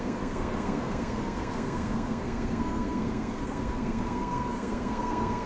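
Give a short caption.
Tobu 9050 series electric train running at steady speed: a continuous rumble of wheels on rail with a steady, even-pitched whine over it.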